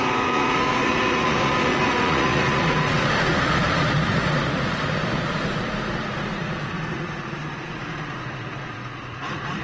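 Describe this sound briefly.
Ski-Doo 500SS snowmobile's two-stroke twin engine.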